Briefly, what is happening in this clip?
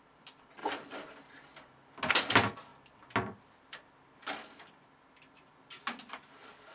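A cat swatting at a desktop PC's DVD drive tray.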